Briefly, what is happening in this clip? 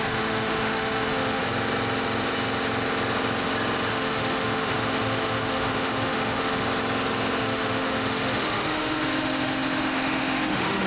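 Truck diesel engine idling steadily, heard from inside the cab, with an even throb.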